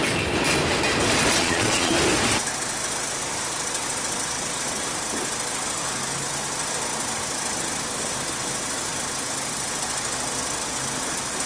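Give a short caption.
Freight car wheels rolling past close by, a loud steady clatter of wheels over the rail joints.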